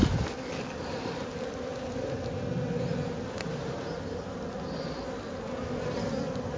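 Honeybees buzzing in flight, a steady hum, with one low thump just after the start and a faint click midway.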